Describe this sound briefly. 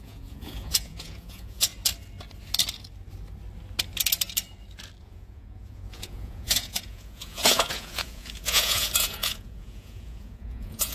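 Screws and small steel parts clinking and rattling in a steel bowl as they are handled: a string of sharp metallic clinks.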